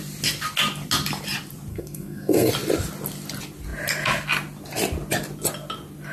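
Metal spoon stirring soup in a ceramic bowl: faint, scattered clinks and scrapes, with one louder sound about two and a half seconds in.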